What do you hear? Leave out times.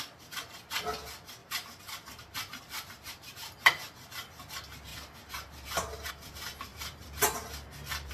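Food block being rubbed down a worn handheld metal grater: repeated rasping strokes with a few sharper clicks between them.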